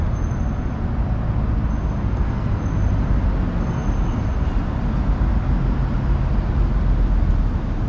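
Steady road traffic noise, a continuous low-pitched din with no single event standing out.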